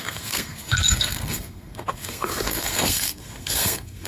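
Small metal fittings clinking in a plastic bag, with one sharp ringing clink about a second in, followed by cardboard and paper packaging rustling.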